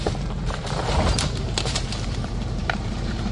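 Hummer SUV engine running low and steady as it crawls over a rocky trail, with scattered sharp clicks and knocks from the tyres and underside climbing over rock.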